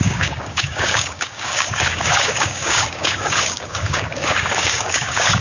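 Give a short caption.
Small waves lapping and washing onto a sandy lake shore, an uneven wash of water with an irregular low rumble underneath.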